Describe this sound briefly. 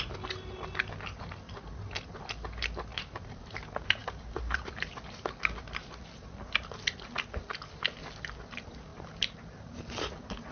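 Close-miked chewing and mouth sounds of a person eating mutton curry and rice by hand: many irregular wet clicks and smacks, with fingers squishing the rice and gravy.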